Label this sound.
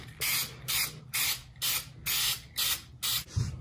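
spray paint can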